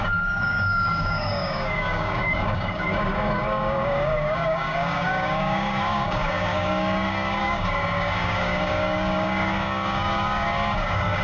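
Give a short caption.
Lamborghini race car's V10 engine heard from inside the cockpit, its pitch climbing through the gears and dropping on downshifts, lap-style.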